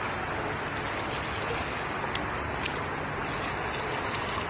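Steady, even rushing outdoor background noise, with a few faint ticks.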